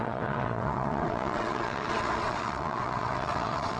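Steady outdoor motor-vehicle noise: a continuous rumble with a low engine hum.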